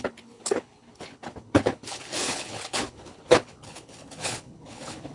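Handling noises: a string of knocks and clicks from a plastic chair being moved and cardboard boxes being handled, with a stretch of paper rustling in the middle.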